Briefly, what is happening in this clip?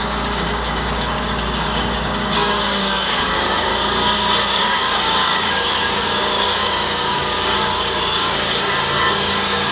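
Lucas Mill portable sawmill's petrol engine running its circular blade.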